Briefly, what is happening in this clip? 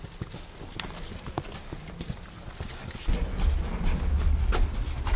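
Soldiers' boots stepping on a concrete courtyard, with short knocks and gear clatter and a low rumble of movement against a body-worn camera.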